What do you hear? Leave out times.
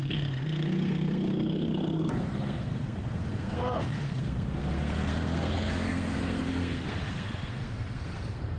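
Street traffic heard from a moving bicycle: motorbike and car engines running and passing, with wind and road rumble on the microphone.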